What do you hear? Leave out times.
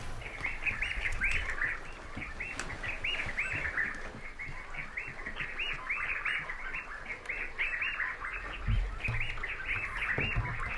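A chorus of many small birds chirping.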